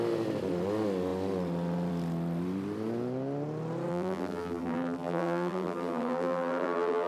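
Racing motorcycle engine blipping its throttle a few times, then pulling away with its pitch rising steadily over several seconds.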